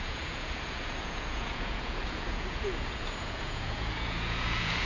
Av. General Marvá, Alicante, Spain - (19 BI) Walk through a busy promende
Binaural recording of a walk through General Marvá from Castel towards Marina.
Plenty of traffic, bikes engines, buses, some fountains on the way, etc.
Recorded with Soundman OKM + Zoom H2n
Alacant / Alicante, Comunitat Valenciana, España